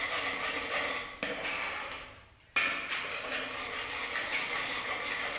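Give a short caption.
Wire whisk beating pancake batter in a pot.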